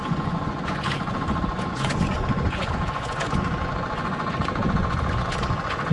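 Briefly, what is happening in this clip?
A boat engine running steadily at idle, with occasional short sharp clicks or knocks.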